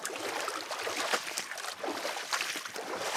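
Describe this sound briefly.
Rustling, crackling and scraping, with many sharp clicks, of a small boat and gear being handled on a grassy shore.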